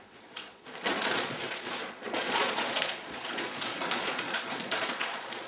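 Sheets of packing paper crinkling and rustling as a pottery vase is wrapped in them, starting about a second in.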